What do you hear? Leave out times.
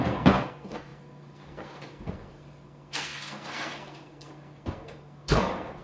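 A kitchen oven door being opened and a baking tray slid out, with knocks along the way.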